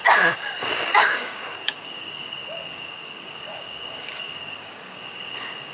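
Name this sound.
human voice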